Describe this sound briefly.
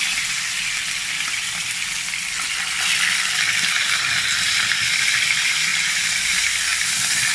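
Round scad (galunggong) frying in hot oil in a pan: a steady sizzle.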